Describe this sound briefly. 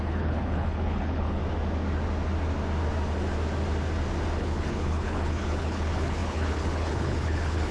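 Large inline diesel main engine of a river passenger launch running steadily, heard close up in its engine room.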